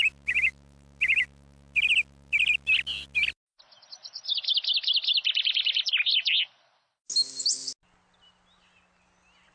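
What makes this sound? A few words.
hummingbird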